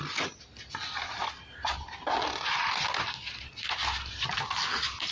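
Pages of a photo artbook being turned one after another, with paper rustling and swishing several times.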